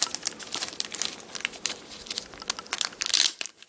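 Clear plastic packaging bag crinkling and crackling as it is handled, with a louder crackle about three seconds in, then a short hush.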